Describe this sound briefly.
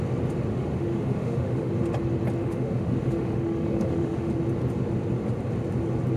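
Steady drone of a truck's engine and tyre noise heard inside the cab while cruising on the highway.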